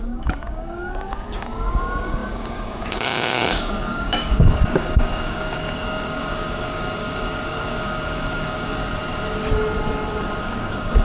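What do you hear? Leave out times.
MIG welder laying tack welds.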